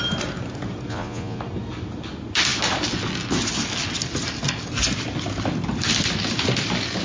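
An ice cube hits the tile floor with a sharp clack about two and a half seconds in, then skids and clatters across the tiles in irregular clicks. A Pomeranian puppy's claws patter on the tile as he chases it.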